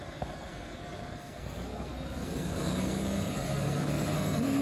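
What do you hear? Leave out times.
Cars and heavy diesel trucks passing on a busy road.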